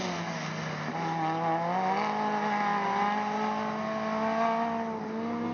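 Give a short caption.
Racing hatchback engines running hard on a circuit.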